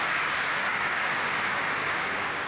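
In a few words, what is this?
applause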